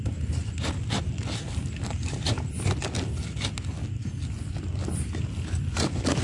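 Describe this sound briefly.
Knife blade scraping and digging into dry soil to dig out termite mushrooms, a string of irregular scratchy scrapes and crackles of earth and debris.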